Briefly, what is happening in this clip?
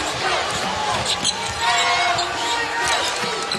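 A basketball dribbled on a hardwood court during live play, heard as repeated short bounces. Short high squeaks sound over a steady arena crowd noise.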